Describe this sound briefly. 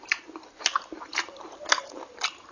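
A person chewing fried pork belly with loud mouth-smacking.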